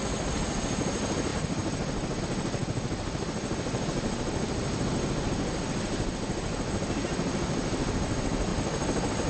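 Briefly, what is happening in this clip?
Single-engine turbine helicopter running on the ground with its rotor turning: a steady high turbine whine over dense, even rotor and engine noise.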